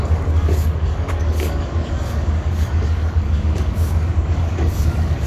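Steady low rumble of road traffic.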